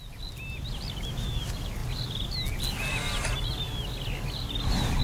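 Several birds chirping in quick, short, high calls over a steady low rumble, fading in at the start.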